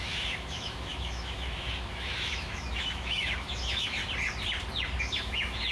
湖埔路, Lieyu Township - Birds singing
Birds singing, Traffic Sound, Dogs barking
Zoom H2n MS+XY
金門縣 (Kinmen), 福建省, Mainland - Taiwan Border, 4 November 2014, 08:18